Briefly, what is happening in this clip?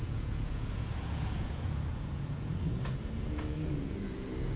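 Low, uneven rumble of road vehicles.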